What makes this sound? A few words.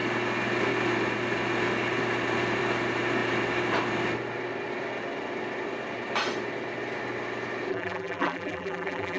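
machine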